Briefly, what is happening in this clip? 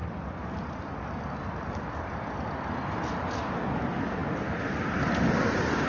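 City street traffic.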